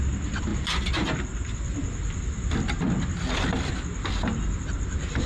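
Scattered wooden knocks and rattles from the slatted wooden door of an animal hutch being handled, the loudest knock about three seconds in, over a steady high insect trill.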